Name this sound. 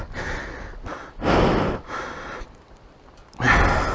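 breathing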